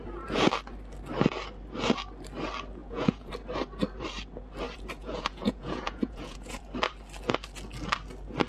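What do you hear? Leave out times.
Freezer frost crunching close to a clip-on microphone: a dense run of short, crisp crunches as it is chewed, broken by several longer, louder scrunches as the frost is dug out and packed in a gloved hand.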